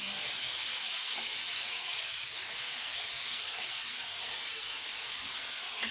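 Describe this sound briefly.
Thin strips of beef frying in oil in a large pan: a steady hiss and sizzle, with a few sharp taps of a wooden spatula against the pan. The meat is still giving off its water, so it hisses and steams rather than frying dry.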